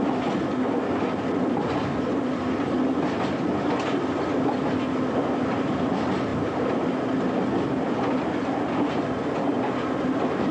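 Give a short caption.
A 1927 Standard stock electric train, ex-London Underground, running steadily along the line, heard from the driving cab: a continuous rumble and low hum, with the wheels clicking irregularly over rail joints.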